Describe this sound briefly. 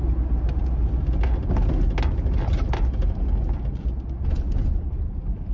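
Low rumble of a car heard from inside the cabin.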